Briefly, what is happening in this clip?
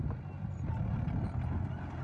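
Diesel engine of a small Komatsu crawler bulldozer running steadily under work.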